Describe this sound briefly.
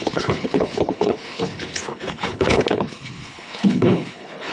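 Irregular clicks and knocks of a plastic engine vent tube and nearby hoses being handled and moved aside by hand.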